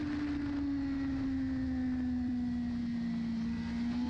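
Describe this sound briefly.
Sport motorcycle engine running at high revs at over 250 km/h, with heavy wind rush on the microphone.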